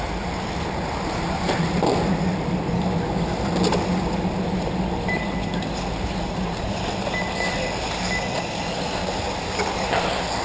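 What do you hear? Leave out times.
1/8-scale electric off-road RC buggies racing on a dirt track, heard as a steady hiss of motors and tyres.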